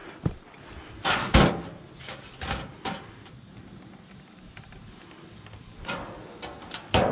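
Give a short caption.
Thin sheet-metal roof flashing being handled and set down on asphalt shingles.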